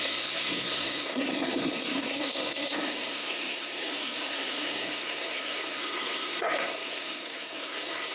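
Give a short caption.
Chicken frying in a large aluminium pot, a steady sizzle with the scrapes and clinks of a metal slotted spoon stirring against the pot.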